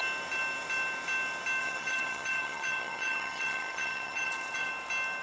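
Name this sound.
crossing bell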